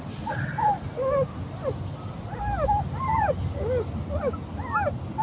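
Two-week-old pit bull puppy squeaking and whimpering in a run of short, thin, rise-and-fall cries, about three a second.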